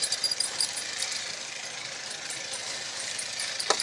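A few light clicks in the first second, then one sharp knock near the end, aboard an aluminum jon boat over a steady background hiss.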